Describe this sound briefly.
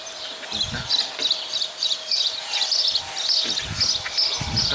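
Small birds chirping over and over, short high notes repeating throughout. Under them run a faint steady hum and a few low rumbles that come and go.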